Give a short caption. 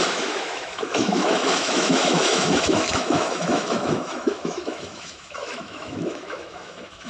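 A person jumping feet-first into a swimming pool.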